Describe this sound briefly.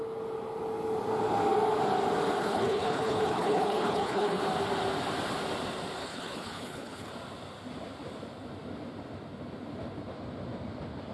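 A JR Freight DF200 diesel locomotive approaching.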